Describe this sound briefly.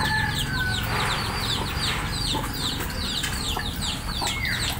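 Outdoor ambience.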